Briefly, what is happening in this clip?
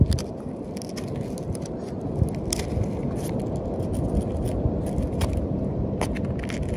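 A metal knife blade scraping crusty growth off an encrusted shell.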